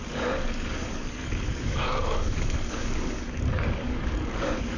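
A mountain biker's heavy, labored breathing, with puffs about once a second, close to a chin-mounted action camera's microphone. Underneath is a steady rumble of wind and tyres on the dirt trail during the descent. The uploader attributes how bad the breathing sounds to riding at high elevation for the first time.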